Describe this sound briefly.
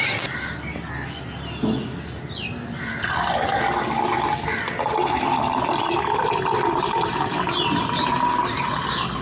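Pomegranate juice poured in a thin stream, splashing into a steel bowl and later filling a glass. It comes in several pours with short lulls between them.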